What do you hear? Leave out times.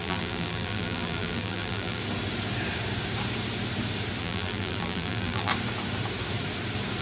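A few sharp metal clinks as a brake rotor is handled on the wheel studs of a car's front hub.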